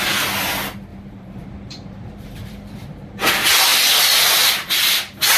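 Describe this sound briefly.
Aerosol can of polyurethane foam hissing as it lays beads of foam adhesive through its straw nozzle.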